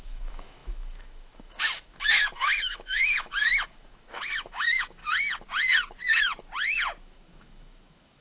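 A hunter's mouth squeak, a predator call made with the lips to imitate a distressed rodent and draw a coyote back out of the grass. It is a run of five short, high squeaks, each rising and then falling in pitch, about two a second, then a short pause and six more.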